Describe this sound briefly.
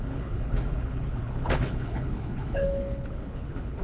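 Steady low hum and rumble inside a Shinkansen bullet train car standing at the platform.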